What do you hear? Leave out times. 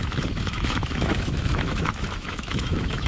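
Mountain bike riding fast down a rocky, loose dirt trail, heard from on the bike: tyres crunching over stones and the bike rattling and knocking over the rough ground, with wind buffeting the camera's microphone.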